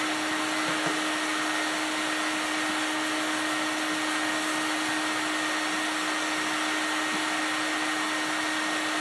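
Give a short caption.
A 1970s–80s Electrolux Ultralux canister vacuum cleaner runs steadily with a constant motor whine while its hose attachment is in use.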